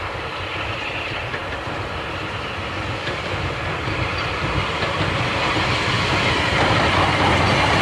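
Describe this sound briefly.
Southern Railway unrebuilt Battle of Britain class Bulleid Light Pacific No. 34070 'Manston', a three-cylinder 4-6-2 steam locomotive, approaching with its train and growing steadily louder throughout.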